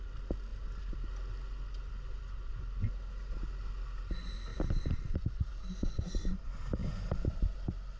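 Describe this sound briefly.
Spearfishing gear being handled on a boat deck.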